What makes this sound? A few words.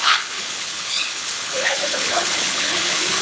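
parrot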